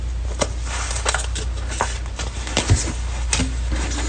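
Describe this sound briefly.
Trading cards being slid into soft plastic penny sleeves and rigid plastic top loaders.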